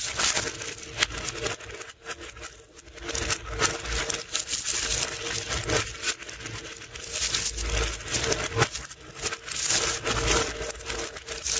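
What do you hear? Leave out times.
Strands of small neodymium ball magnets clicking and rattling as they are pulled from a pile and snapped down onto a sculpture of magnet balls.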